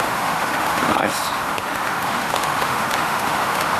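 Venison steak in its port marinade boiling and sizzling in a small pan on a wood-burning twig stove: a steady hiss with faint crackles from the fire below.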